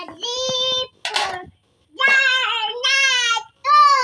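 A child singing in a high voice, several short held notes in separate phrases, with a brief breathy hiss between them about one and a half seconds in.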